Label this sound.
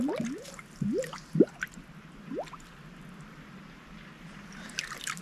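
water bottle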